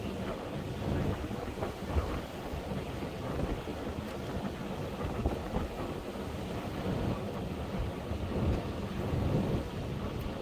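Wind buffeting the microphone on a moving ferry's open deck: a low, rumbling rush that rises and falls in gusts.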